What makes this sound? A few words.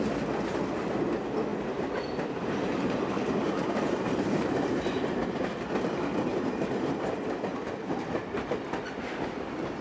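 train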